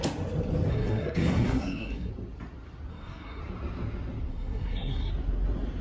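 Elevator car button click, then the car doors closing with a knock about a second in, followed by the Fujitec traction elevator car setting off with a low steady hum that grows toward the end.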